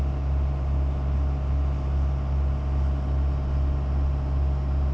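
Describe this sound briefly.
Diesel engines of a tracked mini excavator and a Bobcat tracked loader running steadily at work, a continuous low hum.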